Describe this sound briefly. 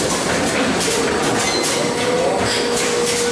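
A Schäfer & Flottmann carton packaging machine running: rapid, irregular clicking and clattering of its mechanisms and pneumatic cylinders over a hiss.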